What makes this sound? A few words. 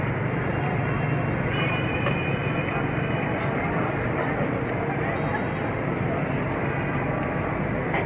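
train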